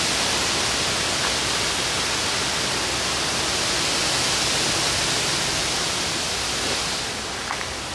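Steady hiss that thins out a little near the end, with one sharp click about three-quarters of the way through.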